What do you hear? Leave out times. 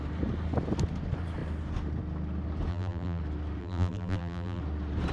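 Yamaha outboard motor running at a steady speed, pushing a small boat through choppy water, with irregular thumps and splashes from the hull meeting the waves.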